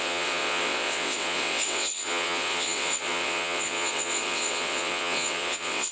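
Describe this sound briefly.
A few light metallic clicks as a socket-head cap screw fitted with copper washers is handled and pushed into a bolt hole in a lathe carriage. They sit over a steady background whir.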